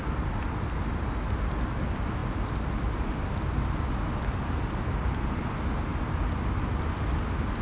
berlin: heinrich-von-kleist-park - the city, the country & me: rain drops
rain drops on dry leaves, distant traffic drone
the city, the country & me: february 15, 2014